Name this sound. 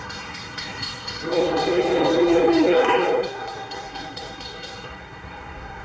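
train horn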